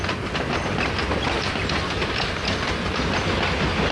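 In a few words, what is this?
steam train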